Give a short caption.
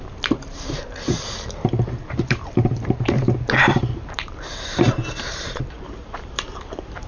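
Close-up eating sounds of a person eating rice by hand: chewing and wet mouth smacks, with scattered short crunchy clicks.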